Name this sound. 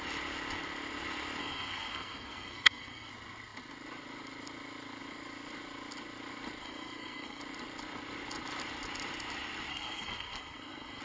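ATV engine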